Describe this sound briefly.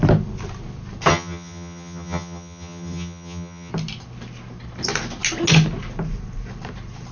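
Cardboard box being opened and handled: the lid is lifted off and the box slid and tapped on the desk, giving scattered knocks and scrapes.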